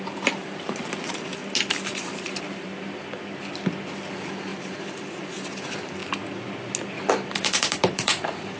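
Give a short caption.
A cloth rubbing wax polish over a leather boot toe, soft and faint, over a low steady hum.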